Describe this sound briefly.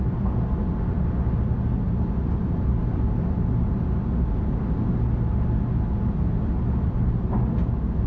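NS ICM (Koploper) electric multiple unit running at speed, heard from the driver's cab.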